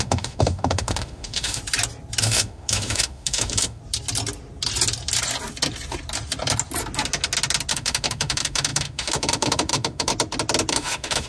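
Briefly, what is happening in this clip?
Rapid, irregular tapping and clicking of long fingernails on a Mercedes-Benz's infotainment touchscreen and centre-console buttons.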